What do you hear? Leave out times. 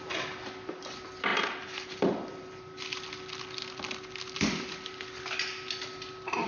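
Ears of field corn being shelled by hand: scattered sharp clicks and clinks as kernels are twisted off the cob and drop into a container.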